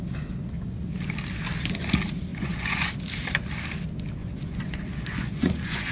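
Mechanical pencil drawing lines along a plastic drafting triangle on tracing paper, with the triangle and paper being shifted. A light tap about two seconds in.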